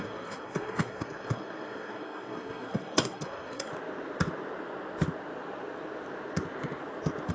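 Computer keyboard typing: scattered, irregular keystrokes as a word is typed, over a faint steady hiss.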